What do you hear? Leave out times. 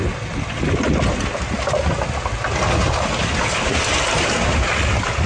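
Heavy diesel earthmoving machinery working: a continuous low rumble with irregular knocks and clatter, and wind on the microphone.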